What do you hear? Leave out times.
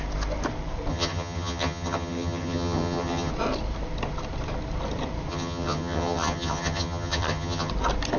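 Irregular light clicks and taps of small plastic parts being handled: ink tubes and ink damper connectors being worked and pressed into place on the carriage of an Epson ink-tank printer.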